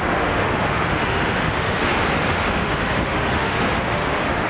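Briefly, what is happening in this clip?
Steady, loud wind rushing over a wrist-mounted camera's microphone as a tandem skydiving pair descends under an open parachute canopy.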